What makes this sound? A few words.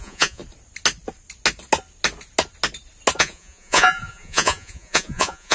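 hammer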